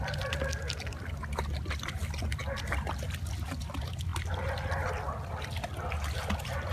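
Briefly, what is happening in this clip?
Sounds from a dog, with many small clicks, over a steady low rumble.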